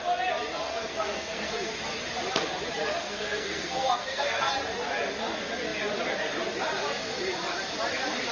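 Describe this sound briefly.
Several players' voices talking and calling over one another, no one voice clear, with a light hiss of background noise.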